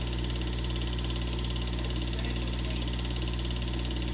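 Home-movie film projector running: a steady motor hum with a rapid, even clatter of the film advancing through the gate.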